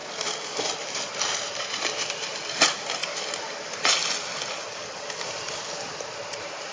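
Dry leaf litter crackling and rustling, with many small ticks, a sharp snap about two and a half seconds in and another about a second later.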